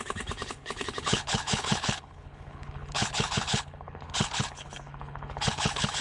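Airsoft rifle firing in short full-auto bursts: five quick strings of rapid clicking shots, each lasting about half a second to a second, with brief pauses between.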